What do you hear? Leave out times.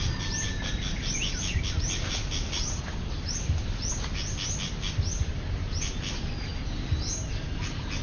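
Birds chirping.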